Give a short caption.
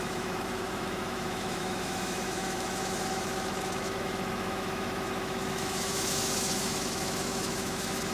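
LS XR3135 compact tractor's diesel engine running at a steady speed.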